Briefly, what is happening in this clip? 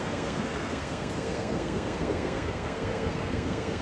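Steady rushing noise of wind on the microphone and sea water, with a faint steady hum underneath.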